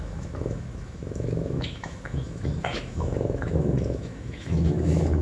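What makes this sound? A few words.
cat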